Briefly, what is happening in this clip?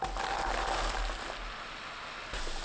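Toasted bread cubes being stirred in a sizzling butter and maple-syrup caramel in a frying pan.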